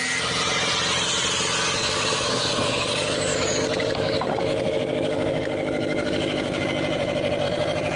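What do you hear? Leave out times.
Electric angle grinder running steadily as its disc grinds the cut edge of a fibreglass boat hull, with a fast rasping pulse. This roughens and cleans the edge so the fibreglass and resin will bond.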